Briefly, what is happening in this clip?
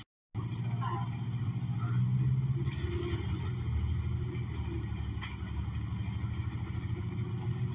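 Cabin sound of a moving New Flyer XN40 bus: the low drone of its Cummins Westport L9N natural-gas engine and Allison transmission, rising and falling in pitch with speed, with passengers' voices in the background.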